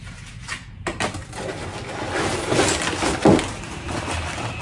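Cardboard packing and paper wrapping rustling and crinkling as vacuum parts are pulled out of their box, with one sharp knock a little past halfway.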